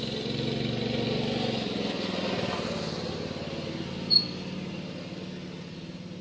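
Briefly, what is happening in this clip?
Baja mini bike's 196 cc single-cylinder four-stroke engine, on a Tillotson carburettor, running smoothly as the bike is ridden away and back.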